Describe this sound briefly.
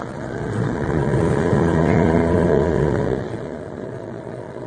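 Truck engine idling steadily, heard from inside the cab.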